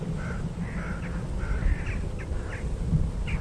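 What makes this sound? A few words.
crow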